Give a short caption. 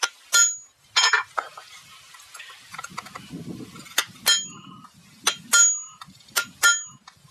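Hammer blows on an anvil while forging steel for a broad axe, each strike ringing out metallically.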